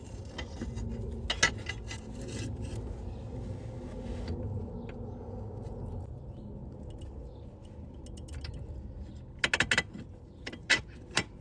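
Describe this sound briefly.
Steel suspension parts and bolts clinking, scraping and knocking as a rear control arm is worked into place by hand, with a light jangle like keys.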